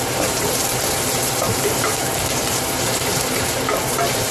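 Onion, garlic, ginger and Thai chili sizzling in hot oil in a stainless steel pot, stirred with a wooden spoon that scrapes and taps the pot now and then.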